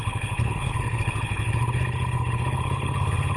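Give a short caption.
Ducati motorcycle's V-twin engine running steadily.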